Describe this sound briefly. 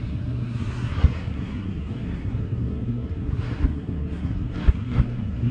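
Carpet-cleaning machine running with a steady low rumble, working through the hose on a plastic hand tool set on the carpet.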